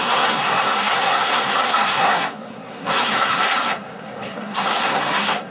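Maktec MT362 plunge router running, its bit cutting into a wooden door panel in three passes: a long cut of about two and a half seconds, then two shorter ones, with the motor humming on its own in the pauses.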